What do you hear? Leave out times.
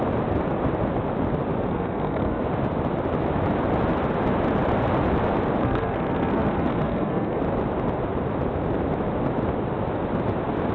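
Steady rush of airflow over the onboard camera's microphone of a model glider in flight, an even noise with no motor note.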